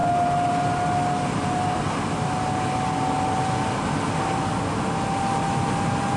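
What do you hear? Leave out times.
Electric multiple unit of the Copenhagen S-train accelerating away from a station, heard from inside the carriage. The traction-motor whine climbs steadily in pitch as the train gathers speed.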